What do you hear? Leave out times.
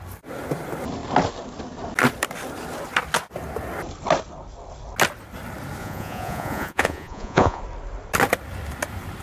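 Skateboard wheels rolling on concrete, broken by sharp pairs of clacks.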